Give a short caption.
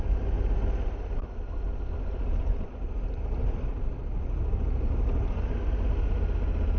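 Honda Africa Twin 1100's parallel-twin engine running steadily as the motorcycle rolls along at low speed, with a deep, constant rumble beneath it.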